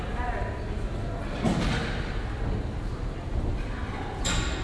vancouver, west hastings, simon fraser university, moving stair
in the simon fraser university, first floor, the steady sound of the moving stairs, some people coming upwards
soundmap international
social ambiences/ listen to the people - in & outdoor nearfield recordings